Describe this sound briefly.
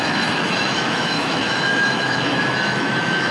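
Steady engine drone with a faint, high, even whine.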